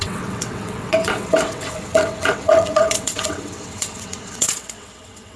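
A spatula stirring whole spices frying in ghee in a nonstick pan: a run of sharp knocks and scrapes against the pan over a faint sizzle, the knocks stopping about four and a half seconds in.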